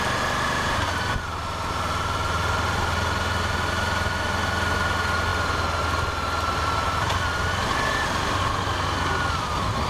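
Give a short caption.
Honda CBR500R's parallel-twin engine running under a tank-mounted camera, over a steady rush of wind and road noise.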